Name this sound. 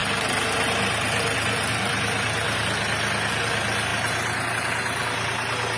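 tractor engine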